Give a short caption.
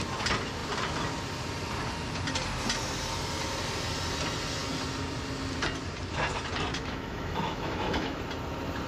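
Caterpillar 336E excavator's diesel engine running steadily under load as its Bedrock rock rake drags through boulders.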